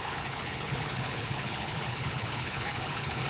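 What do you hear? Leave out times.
Daedong PX-series tractor's diesel engine running steadily near idle, about 840 rpm, as the tractor creeps along at walking pace.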